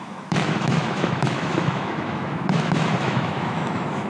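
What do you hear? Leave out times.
Aerial fireworks shells bursting: well over a dozen sharp bangs at irregular intervals, some loud and some fainter, over a steady background hiss.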